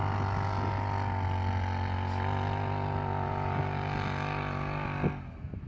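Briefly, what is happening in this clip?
A motor vehicle engine running with a steady low hum that shifts pitch in steps.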